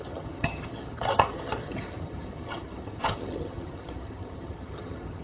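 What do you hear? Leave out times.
Light clinks and taps of laboratory glassware being handled: a glass stirring rod knocking in a glass beaker and an amber bottle being moved over it. A handful of separate taps.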